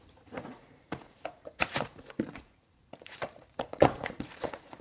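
A deck of reading cards being handled and shuffled: irregular rustles and soft slaps, loudest about two and four seconds in.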